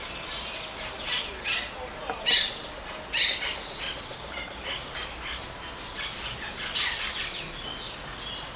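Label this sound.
parakeet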